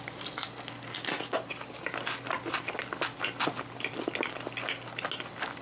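Close-miked biting into a slice of pizza and chewing it: a run of short, crisp crunches and wet mouth clicks, with one loud crunch about a second in.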